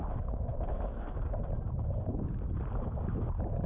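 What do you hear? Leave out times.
Downhill mountain bike ridden fast down a wet, muddy track: a steady rush of wind and rolling noise from the tyres in the mud and the bike over rough ground, with occasional sharp knocks.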